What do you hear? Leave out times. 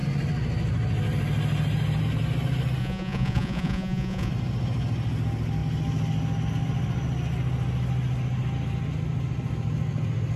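Diesel locomotives, Class 50 50015 among them, working hard at steady power as they haul a passenger train up a steep 1-in-36 gradient.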